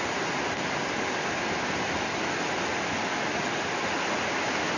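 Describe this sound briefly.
Steady rush of water spraying inside a stainless-steel washing machine for 5-gallon water bottles, running without a break.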